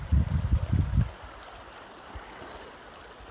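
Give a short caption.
Paria River flowing as a steady rushing hiss.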